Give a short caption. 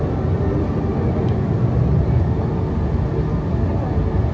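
Steady low rumble of distant city ambience, even throughout with no distinct events.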